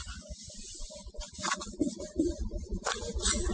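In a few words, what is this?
wipe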